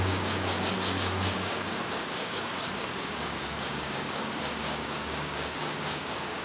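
Quick, even rubbing strokes over a dried oil-painted canvas, about five a second, as a thin coat of oil is rubbed into the paint surface (oiling out). The strokes grow fainter toward the end.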